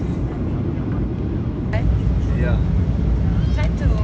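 Airliner cabin noise in flight: a loud, steady low rumble of engines and airflow heard from inside the cabin, with faint voices in it.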